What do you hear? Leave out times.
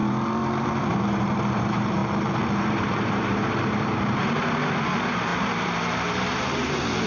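Big-tire no prep drag cars, including a Ford Probe-bodied racer, running loud and rough at the starting line.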